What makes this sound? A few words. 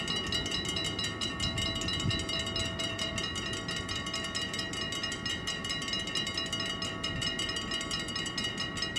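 level crossing bells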